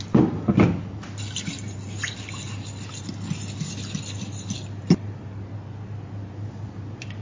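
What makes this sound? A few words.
pouring food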